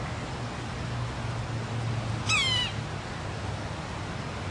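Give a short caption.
Yellow-bellied sapsucker giving its mewing call.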